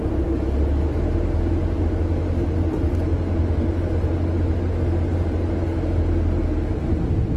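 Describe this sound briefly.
Double-decker bus engine and road noise heard from inside the upper deck: a steady low rumble and drone while the bus drives along.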